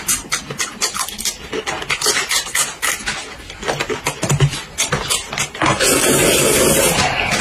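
Close-up eating sounds: quick wet mouth clicks and smacks while chewing, then, about five and a half seconds in, a loud slurp of noodles lasting just over a second.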